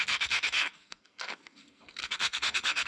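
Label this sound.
sandpaper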